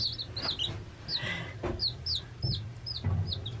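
Baby chicks peeping: a steady run of short, high cheeps that drop in pitch, about three a second. A couple of soft knocks come in the second half.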